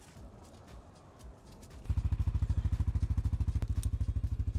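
ATV engine starting about two seconds in and then idling with a fast, even low pulsing.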